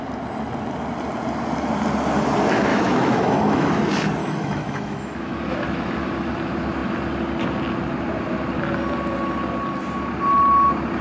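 Ambulance driving past, its engine and tyre noise swelling to a peak about three and a half seconds in and then fading. After it, a steady low engine hum. Near the end a steady high beep sounds, loudest for about half a second.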